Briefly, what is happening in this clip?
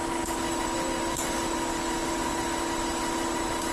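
Steady electrical-sounding hum with several fixed tones, and about ten scattered sharp clicks of a computer mouse in the first two-thirds, as on-screen sliders are adjusted.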